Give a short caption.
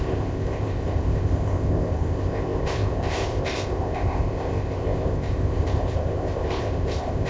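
Electric commuter train running along the track, heard from inside the carriage.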